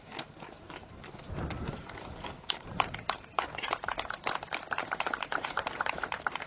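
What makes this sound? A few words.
bamboo staff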